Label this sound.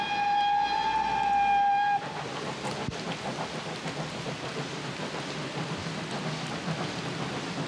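train whistle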